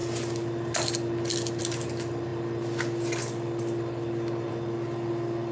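A sharp click about half a second in, then a few lighter clicks and rattles: a fishing lure snapping onto the magnetic drop zone on the lid of a Plano tackle bag and being handled there.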